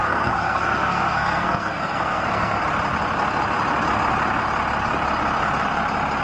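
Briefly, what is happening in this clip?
Cummins 5.9-litre inline-six diesel engine of a Sterling L7500 truck running steadily.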